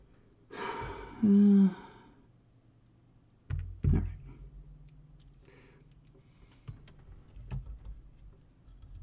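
A person sighs heavily about a second in, a breathy exhale that ends in a short voiced hum. Then come two dull knocks and scattered small clicks as parts inside an open cassette deck are handled.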